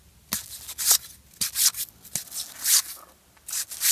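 Paper trading cards being slid and flipped over by hand: a run of short, irregular swishes and light clicks, about two a second.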